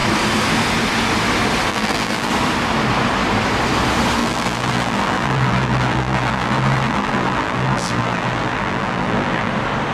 Dublin Rd, Belfast, UK - Dublin Road
Recording in front of two bars (Filthy’s and The Points), busy street with many passerby and vehicle traffic. This is a day before Lockdown 2 in Belfast.